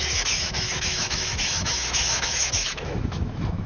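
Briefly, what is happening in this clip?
400-grit emery tape pulled hard back and forth around a hardened-steel anchor winch shaft.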